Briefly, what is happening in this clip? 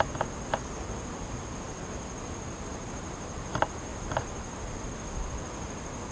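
Honeybees buzzing around an open hive during an inspection.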